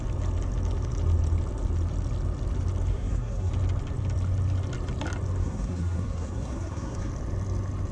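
A steady low mechanical hum with an even background hiss, with one faint click about four and a half seconds in.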